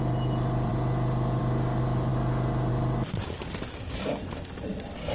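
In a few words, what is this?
machine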